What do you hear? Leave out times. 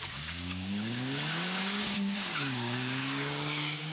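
Suzuki Swift rally car's engine accelerating hard out of a corner.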